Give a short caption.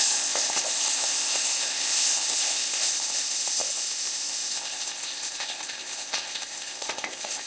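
Wood fire in a small folding box stove (Bushbox LF) crackling.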